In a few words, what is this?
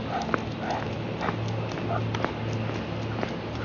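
footsteps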